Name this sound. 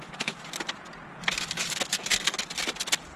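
stove chimney pipe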